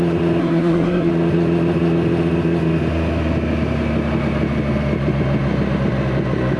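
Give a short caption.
Triumph Street Triple 765RS inline three-cylinder engine through a Scorpion Serket Taper carbon exhaust, heard from the rider's seat.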